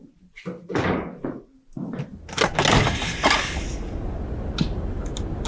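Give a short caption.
Bangs on a door.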